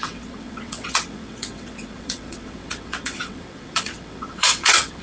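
Scattered light clicks and taps of hard plastic card cases being handled and set down, with a few louder clacks near the end.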